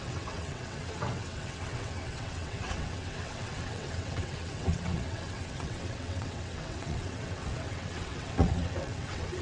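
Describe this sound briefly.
Pita bread heating on a hot black iron tawa, a steady low sizzle and hiss, broken by a handful of sharp taps and scrapes of a metal spatula against the pan.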